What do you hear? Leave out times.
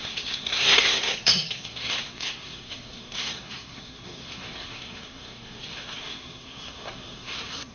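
Surgical suction aspirating in the mouth: irregular hissing and slurping bursts.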